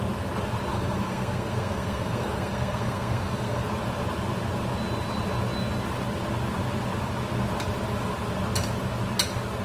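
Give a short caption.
Kitchen range hood fan running steadily with a low hum, over shrimp frying in a stainless steel pan and being stirred with chopsticks.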